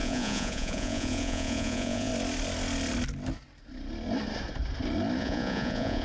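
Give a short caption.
Enduro dirt bike engine revving up and down unevenly as it climbs a loose, rocky trail.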